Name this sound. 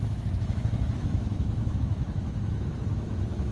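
motorcycle engine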